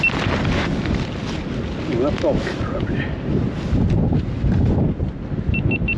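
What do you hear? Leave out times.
Steady wind on the microphone.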